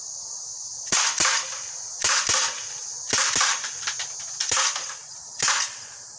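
Umarex SA10 CO2 blowback pellet pistol firing about eight sharp shots in a quick string, some in close pairs. The CO2 charge is partly spent, so the shots are weaker than when fully charged.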